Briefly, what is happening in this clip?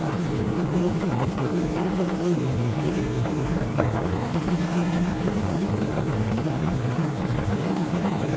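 Motorboat engine running at a steady, even pitch while the boat moves at speed, with a rush of water and wind noise under it.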